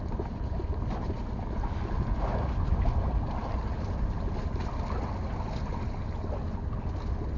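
Wind buffeting the microphone as a steady low rumble, over choppy sea water lapping and splashing against the bamboo poles of an offshore fishing platform.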